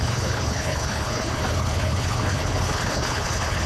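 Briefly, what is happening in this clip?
A Boeing 747-8 freighter's four GEnx jet engines at high power on the runway, a loud steady roar.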